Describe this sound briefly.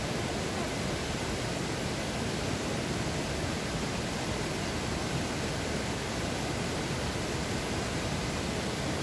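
Small waterfall pouring through a stone weir into a pool: a steady, unbroken rush of falling water.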